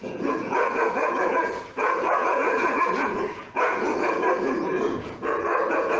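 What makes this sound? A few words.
dog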